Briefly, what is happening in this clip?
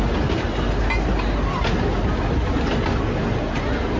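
Tourist-train carriage running along the track, heard from its open doorway.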